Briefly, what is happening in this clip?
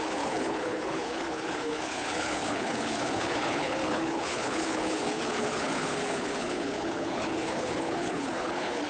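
Dirt late model race cars running hard around a dirt oval, their V8 engines loud and continuous. The engine pitch rises and falls as the cars work through the turns.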